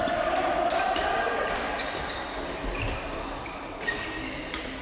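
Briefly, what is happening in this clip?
Badminton rally in a large, echoing sports hall: sharp racket hits on the shuttlecock at irregular intervals.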